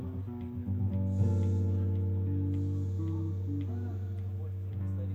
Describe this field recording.
evening at china shop (Čajnašop), the vitual center of polenta festival, Frenk and Matthej rehearsing.